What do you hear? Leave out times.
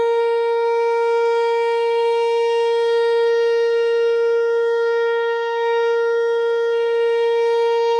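Pole-mounted civil defense warning siren sounding its monthly test: one steady held tone that swells and fades slowly in loudness, without rising or falling in pitch.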